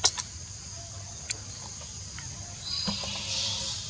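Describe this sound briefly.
Outdoor ambience: a steady high insect drone with scattered short bird chirps over a low rumble.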